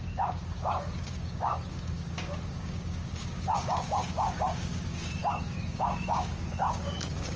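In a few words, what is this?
animal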